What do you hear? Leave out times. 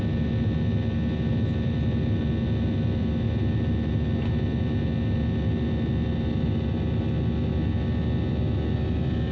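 Boeing 737-500 jet engines and airflow heard from inside the passenger cabin as a loud, steady drone. Several even engine tones sit over a deep rumble, with no change in pitch or level.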